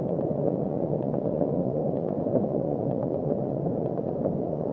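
Car cabin noise while driving through heavy rain: a steady, muffled rumble of engine, tyres and rain, with faint scattered ticks. The sound turns duller a moment in, when the higher tones drop away.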